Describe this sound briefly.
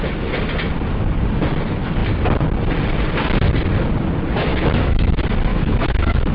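Simulated earthquake rumble.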